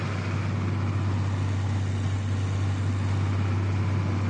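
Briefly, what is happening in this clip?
Combine's engine running steadily at an even speed, a loud, unchanging low hum.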